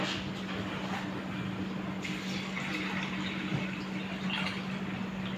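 Water poured from an aluminium jug into a pot of soaked lentils, the pouring stream getting louder and brighter from about two seconds in and running on steadily.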